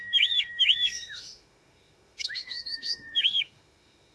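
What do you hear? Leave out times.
Oriental magpie-robin calling in repeated phrases: a quick cluster of short rising chirps.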